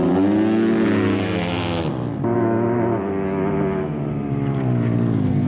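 Four-stroke flat-track dirt bike engines revving and easing off through a slide, their pitch rising and falling. The sound changes abruptly just before two and a half seconds in, then goes on with another engine.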